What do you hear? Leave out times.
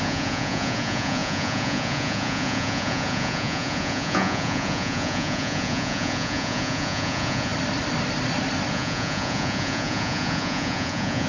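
Continuous plastic crate washing machine running: a steady low hum from its pumps and motors under a broad, even hiss.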